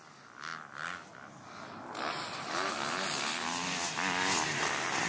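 Motocross dirt bike engine revving on the track, its pitch rising and falling with the throttle. It is fainter at first and grows louder from about one and a half seconds in.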